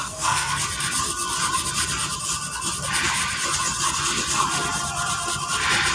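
Sharpie felt-tip marker rubbing and scratching on paper, in short bursts of strokes as it fills in an area with black ink.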